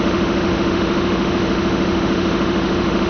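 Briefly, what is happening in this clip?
A steady low mechanical hum with a fine, even flutter, unchanging throughout, like a fan or other machine running in the room.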